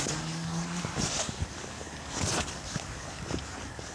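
Footsteps on grass and gravel, a handful of irregular steps with the loudest about two and a half seconds in, after a brief hummed voice at the start.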